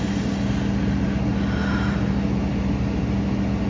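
Steady low hum and rumble with faint hiss, unchanging throughout: background room noise.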